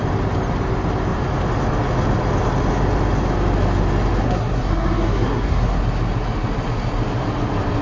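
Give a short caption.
Diesel engine of a Ford LTL9000 semi tractor running at low speed, heard from inside the cab as the truck creeps forward in a line of trucks.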